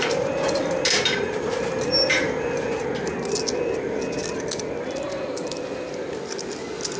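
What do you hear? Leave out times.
Scattered small clicks and light rattles, as of hands handling a small object, over a steady, slowly wavering hum.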